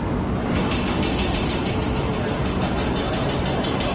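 Steady street-market background noise, a low rumble with no speech, and a crackling hiss in the upper range from about a second in.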